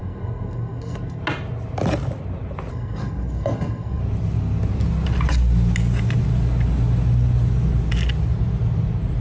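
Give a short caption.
Hands handling small unboxed parts and plastic packaging.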